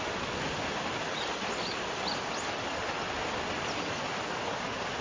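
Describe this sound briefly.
Steady rush of flowing river water, an even noise with no change in level.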